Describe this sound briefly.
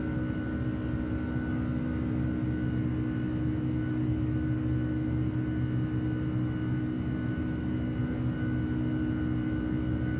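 Cabin noise of a British Airways Boeing 747 climbing out after takeoff: the steady drone of its four Rolls-Royce RB211 turbofans at climb power and the rush of air past the fuselage, with several steady humming tones on top.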